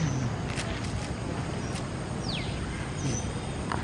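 Repeated short, high-pitched animal cries, each falling steeply in pitch, every second or two, over a steady outdoor background with a few faint clicks.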